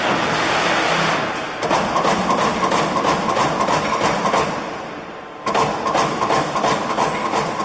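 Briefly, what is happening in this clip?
LVD Delta 1250 LB CNC turret punch press punching sheet metal.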